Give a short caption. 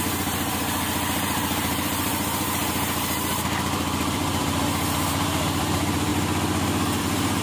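Vertical band sawmill running steadily with its blade sawing lengthwise through a large log, a constant machine hum without breaks.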